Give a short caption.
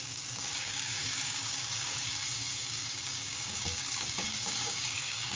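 Block of beef thigh sizzling steadily as it sears in olive oil in a hot frying pan.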